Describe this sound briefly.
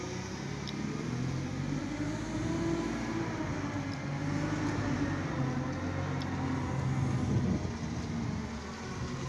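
Liebherr reach stacker's diesel engine running, its pitch rising and falling as the machine drives and lifts a loaded container on its boom.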